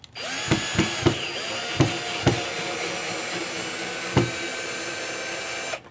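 Cordless drill/driver driving a long Phillips screw through a plastic access-point mounting plate into a wall. The motor spins up under half a second in and runs for about five and a half seconds with a steady whine and a handful of sharp clicks, then stops.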